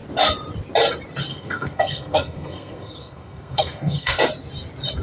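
A metal spatula stirring dry-roasted sesame seeds in a steel kadhai: a few light, scattered clinks and taps of metal on metal, the clearest about a second in and again a little past four seconds.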